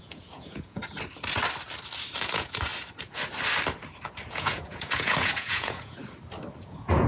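Paper being handled and torn, heard as a series of short crinkling, tearing bursts over several seconds, with a duller knock near the end.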